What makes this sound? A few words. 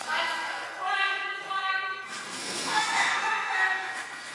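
voice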